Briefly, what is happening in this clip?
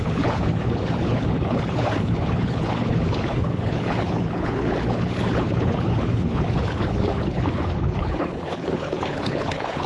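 Kayak on open water: wind buffeting the microphone and water splashing against the hull.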